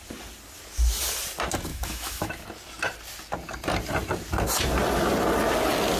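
Sliding glass patio door being unlatched and opened: a low thump, then a series of sharp clicks and knocks, then a steady rolling rumble for about a second and a half as the door runs along its track.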